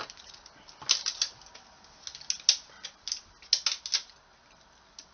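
Plastic snack wrapper being handled, a run of sharp, irregular crinkles and crackles that dies away near the end.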